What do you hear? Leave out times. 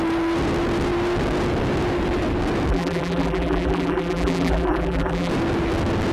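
Motorcycle riding in traffic: loud wind rush on the camera's microphone over a steady engine note, which drops in pitch as the bike slows.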